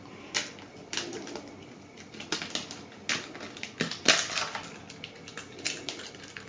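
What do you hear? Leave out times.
Two eggs tapped and cracked open against the edge of a mixing bowl, one after the other, as sharp clicks and knocks with quieter shell crackles between them.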